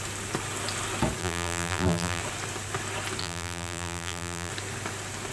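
Saltfish fritters shallow-frying in oil in a frying pan: a steady sizzle with many small crackles and pops. Two short knocks from the slotted spatula against the pan, about one and two seconds in.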